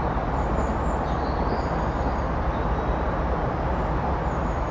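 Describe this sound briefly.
Stationary diesel locomotives idling, a steady low engine hum, with faint bird chirps above it.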